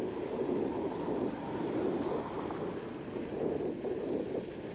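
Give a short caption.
Wind buffeting the microphone of a camera on a moving bicycle: a dense, fluttering rush.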